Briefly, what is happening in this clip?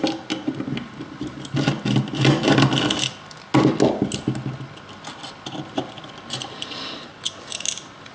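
Hands and a screwdriver working on a circuit board: a string of small sharp clicks and taps with a few stretches of rubbing and scraping, as the screws are taken out and the mini PCIe LoRa concentrator card is lifted off the board.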